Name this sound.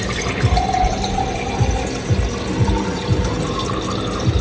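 water tap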